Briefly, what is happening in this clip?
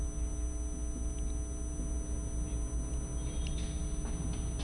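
Steady electrical hum with a low room rumble. Over it are a few faint scattered taps and strokes of a marker writing on a whiteboard.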